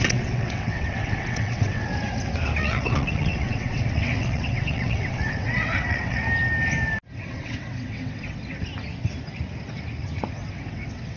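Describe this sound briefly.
Roosters crowing, faint and repeated: about six drawn-out calls spread through, over a light outdoor background.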